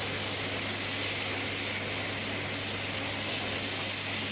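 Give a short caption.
Steady machinery hum with a high, even whine from power equipment running beside a parked Boeing C-17A Globemaster III whose engines are shut down.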